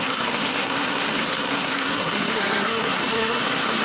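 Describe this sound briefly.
Honda GC190 single-cylinder engine running a pressure washer steadily, with the high-pressure water spray hissing.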